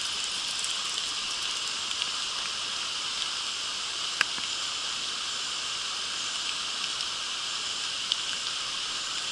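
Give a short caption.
Steady rushing hiss of a shallow, rocky creek running over riffles, with a few faint sharp clicks scattered through it.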